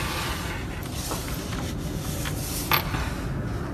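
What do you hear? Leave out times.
Paper rustling as the pages of a coloring book are turned by hand.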